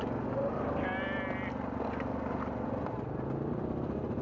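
Yamaha 700-class ATV single-cylinder engine running steadily at low revs while the quad creeps along a rough trail. A brief high wavering squeal sounds about a second in.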